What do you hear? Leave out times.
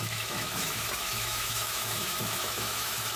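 Chicken and onions frying in oil in an aluminium pot, a steady sizzle as the chopped tomatoes go in.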